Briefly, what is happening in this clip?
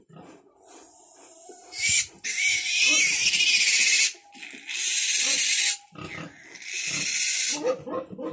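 Newborn piglet squealing while held for its umbilical cord to be cut.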